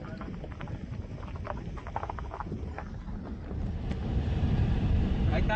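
Vehicle driving on a rough dirt road, heard from inside the cab: a steady low rumble that grows louder in the second half, with scattered knocks and rattles in the first half.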